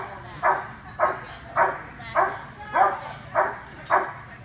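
A dog barking over and over in a steady rhythm, about nine barks at a little under two a second.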